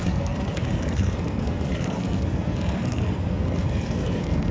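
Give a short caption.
Steady low rumble of wind buffeting the microphone, mixed with bicycle tyres rolling over brick paving.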